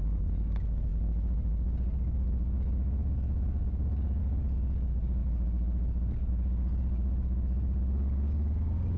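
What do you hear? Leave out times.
Lifted Subaru Forester driving up a steep dirt hill climb, heard as a loud, steady rumble from inside the car.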